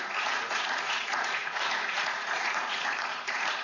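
Applause from members of parliament: many people clapping steadily through the whole stretch.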